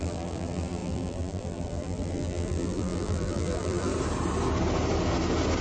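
A tractor-driven wheat thresher running steadily. The New Holland 3600 tractor's engine hums low beneath the thresher's rushing mechanical noise, which grows louder about four and a half seconds in.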